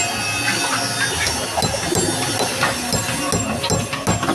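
Claw hammer driving a nail into a concrete block wall: about seven sharp strikes starting about two seconds in, two to three a second.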